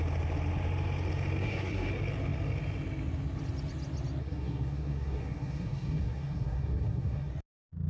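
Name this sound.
engine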